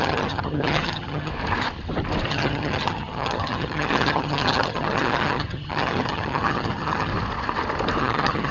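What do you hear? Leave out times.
Heavy wind buffeting on the camera microphone of a moving mountain bike, with rumble and frequent rattles and knocks from the bike over rough ground.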